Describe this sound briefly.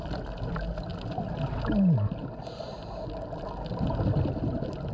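Underwater sound of a scuba diver breathing through a regulator.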